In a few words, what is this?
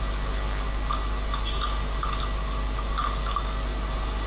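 mouse click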